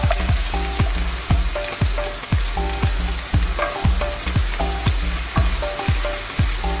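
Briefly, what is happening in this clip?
Sliced onion, garlic, ginger and green chilli sizzling steadily in hot oil in a nonstick wok, stirred with a wooden spatula.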